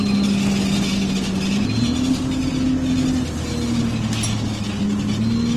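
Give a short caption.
Bus engine and drivetrain running while the bus drives, heard from inside the passenger saloon.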